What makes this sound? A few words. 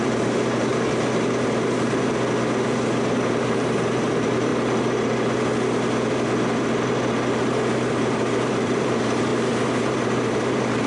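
fire engine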